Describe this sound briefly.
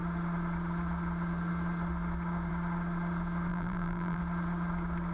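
Engine of the vehicle carrying the camera, running steadily while driving, with a constant low rumble of road noise.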